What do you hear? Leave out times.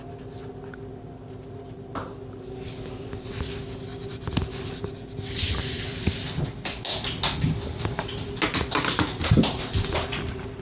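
Felt-tip marker scratching faintly as it colours on paper.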